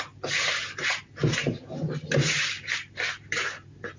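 A fork creaming butter into light brown sugar in a mixing bowl: quick, rhythmic scraping strokes, about two to three a second, working the mix into a sticky paste.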